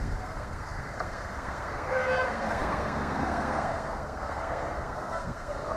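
A vehicle horn gives one short toot about two seconds in, over steady street traffic noise.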